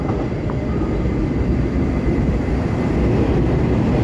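A Taiwan Railway EMU3000 electric multiple unit running in alongside the platform, its rolling and running noise growing steadily louder as it approaches.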